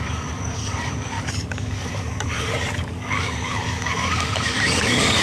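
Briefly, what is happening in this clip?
RC rock crawler driving through a shallow, rocky stream.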